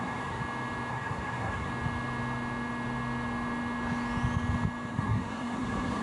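Electric heat gun running steadily, its motor humming under the rush of hot air as it heats a motorcycle ignition pickup coil to bring out a broken internal wire. A couple of light knocks from handling in the second half.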